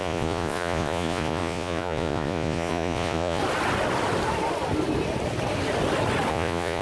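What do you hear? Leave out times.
Small waves washing onto a sandy shore, with wind buffeting the microphone, and faint indistinct voices in the background.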